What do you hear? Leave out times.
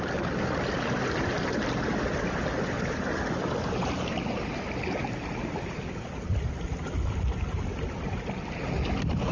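Water rushing and splashing along a fishing kayak's hull as it moves steadily across a lake.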